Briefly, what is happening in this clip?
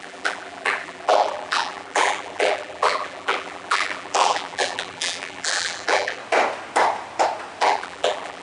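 Percussive massage.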